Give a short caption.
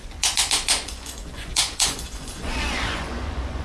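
Bicycle drivetrain being checked on a repair stand: several sharp clicks and knocks from handling the bike.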